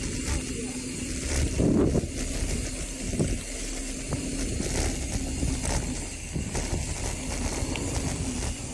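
Mountain bike riding fast down a dirt trail: tyres rolling over the dirt, wind on the microphone and the bike rattling over bumps, with a few harder jolts, the loudest about one and a half seconds in.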